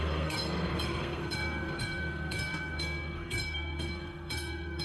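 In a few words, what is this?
crossing bell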